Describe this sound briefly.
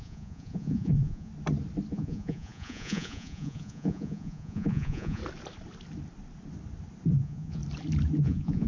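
Bass boat's outboard motor running under way, growing louder, with sharp knocks of the hull on the water.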